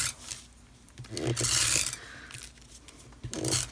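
Cardstock rubbing and sliding against cardstock as a paper panel is pressed and smoothed down onto a card base by hand. It comes in two scratchy stretches, the longer one about a second in, lasting over a second.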